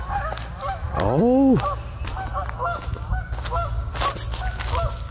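A flock of waterfowl calling in flight: many short calls overlapping, a few each second.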